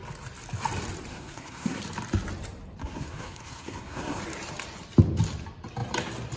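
A small cardboard box being opened and plastic-wrapped parts being pulled out: cardboard flaps scraping, plastic wrapping crinkling and a few knocks on cardboard. The loudest knock comes a little after four and a half seconds in.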